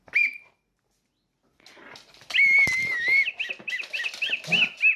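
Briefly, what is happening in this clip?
Someone whistling.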